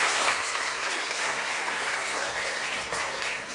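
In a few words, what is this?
applause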